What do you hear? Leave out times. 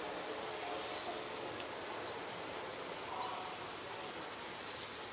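Steady high-pitched insect chorus.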